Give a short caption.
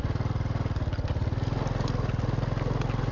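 Small Honda step-through motorbike engine running steadily while ridden, with wind and rough-ground rattle on the microphone as it crosses rice-field stubble.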